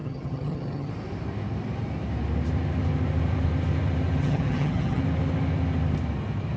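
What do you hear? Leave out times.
Caterpillar C13 diesel engine of a NABI 40-foot transit bus, heard from the rear seat inside the bus.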